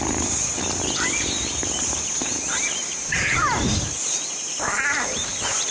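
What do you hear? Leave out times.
Lion cubs mewing.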